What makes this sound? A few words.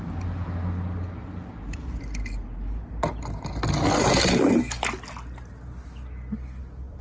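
toy car splash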